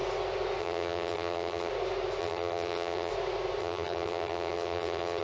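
Mabru 17,000 BTU inverter-type marine air conditioner running on fan speed 1, a steady hum with one strong held tone, its compressor and pump still on while its current draw falls. A brief click about three and a half seconds in.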